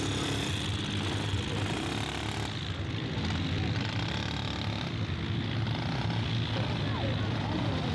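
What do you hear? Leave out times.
Quad bike engines running, a steady low hum.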